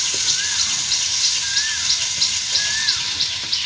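A bird repeating a short rising-then-falling whistle about once a second, with fainter high chirps about three times a second, over a steady soft hiss.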